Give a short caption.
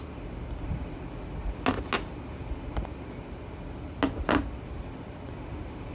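Beyblade Burst parts (chip, metal disc and layer rings) being set down one at a time on a cloth-covered surface: sharp clicks and taps, several in close pairs, about seven in all.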